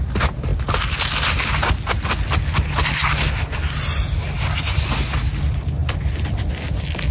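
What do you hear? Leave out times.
Small knife scraping soil and moss off the stem of a freshly picked bolete mushroom.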